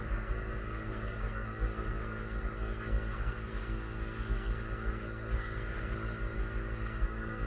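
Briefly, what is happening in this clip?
Yamaha R15 V3's 155 cc single-cylinder engine running steadily at a constant cruising speed, with wind buffeting the microphone.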